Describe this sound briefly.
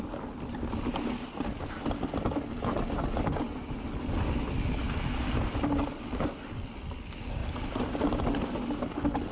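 E-mountain bike descending a dirt trail.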